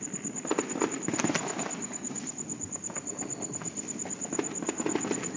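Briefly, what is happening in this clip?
Aerial fireworks and firecrackers going off across a neighbourhood.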